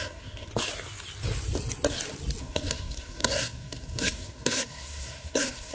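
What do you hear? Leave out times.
Metal ladle scraping and clinking against a wok as shrimp are stirred and tossed in sizzling sauce, with irregular scrapes and knocks throughout.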